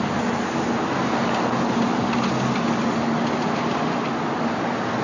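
Steady street traffic noise, with a low engine hum that fades a little over halfway through.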